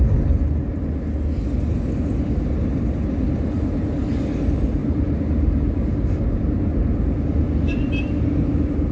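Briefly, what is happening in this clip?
Steady low rumble of a car driving along a city avenue, heard from inside the cabin.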